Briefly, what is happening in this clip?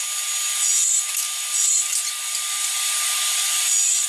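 Power saw running and cutting plywood strips to length.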